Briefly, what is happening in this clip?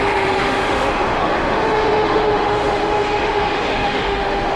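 RER B electric multiple-unit train running past along the platform: a steady rail rumble with wheel clatter and a held motor whine in two pitches that drift slightly.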